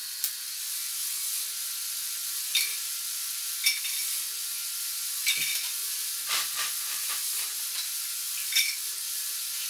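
LEGO Technic 42055 bucket wheel excavator's Power Functions motors running the conveyor belts and bucket wheel: a steady whirring hiss of motor and plastic gear noise, with sharp clicks every second or two and a quick run of clacks about six and a half seconds in.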